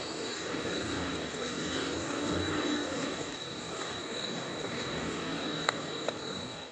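2023 Ford Super Duty pickup's engine running low and steady while crawling over rocks, fading out about halfway through. Behind it runs a steady high insect drone with faint regular chirps, and two sharp clicks come near the end.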